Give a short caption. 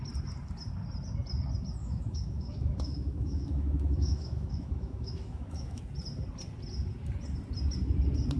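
Night ambience at a burning wood fire.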